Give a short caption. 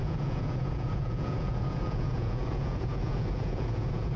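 Cabri G2 helicopter heard from inside the cockpit: steady rotor and piston-engine noise.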